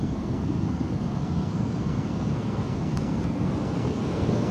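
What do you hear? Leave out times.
Sea surf on a sandy beach: waves breaking and their swash running up and draining back over the sand in a continuous rush.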